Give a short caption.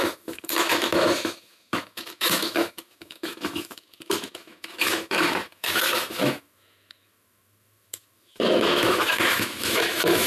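A cardboard retail box being cut open with a folding pocket knife: short bursts of slicing and tearing at the seals and cardboard scraping, with quiet pauses between.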